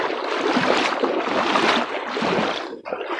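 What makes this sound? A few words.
wading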